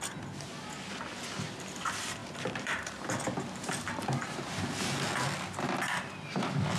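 Rustling of clothes and seats with a few light knocks and clicks as people move about and get up from their seats.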